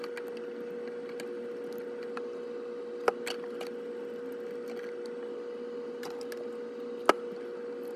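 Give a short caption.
A few sharp clicks and taps, three of them louder, as the small parts of an HO model locomotive's motor and truck are handled and cleaned with a cotton swab, over a steady faint hum.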